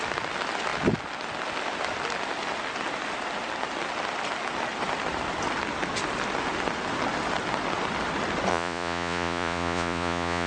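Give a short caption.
Steady rain falling.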